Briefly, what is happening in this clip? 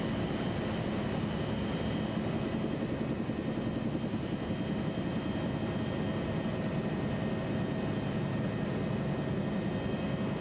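UH-1 Huey helicopter running: a steady turbine whine over the dense, fast beat of the rotor.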